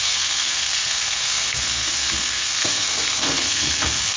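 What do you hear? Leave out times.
Chopped onions and green chillies sizzling steadily in hot oil in a nonstick wok.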